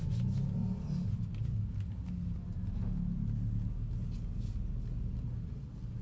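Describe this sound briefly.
Uneven low rumble of air from a woven bamboo hand fan buffeting the microphone as the charcoal under the grill is fanned, with a few light rustles and taps.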